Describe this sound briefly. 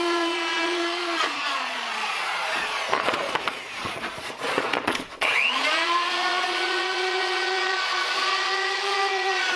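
Electric router with a bearing-guided side-cutter bit trimming overhanging Formica laminate flush with the countertop edge.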